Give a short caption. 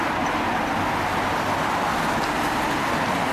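Road traffic: cars and vans driving past on a street.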